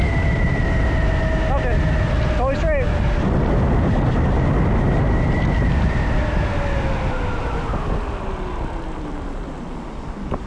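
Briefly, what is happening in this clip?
Electric motorbike's 8-kilowatt motor whining as it speeds up toward 60 mph, holding pitch.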